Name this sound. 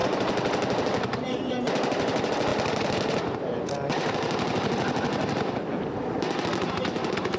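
machine gun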